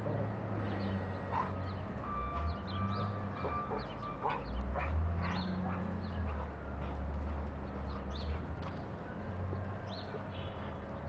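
Two dogs play-fighting and vocalising, with many short high-pitched sounds scattered through, and two brief sharp knocks about one and four seconds in.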